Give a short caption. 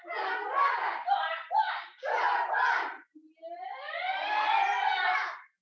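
A class of martial arts students shouting together in short bursts.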